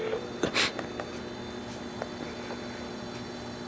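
Phone handset: a steady beep tone cuts off just after the start, a sharp click comes about a second in, then only faint hum with a few soft ticks as the handset's buttons are handled.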